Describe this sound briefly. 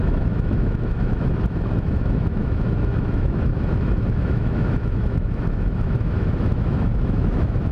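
Honda CG Titan's single-cylinder four-stroke engine running at a steady cruise on the highway, with wind rushing over the helmet-mounted camera's microphone.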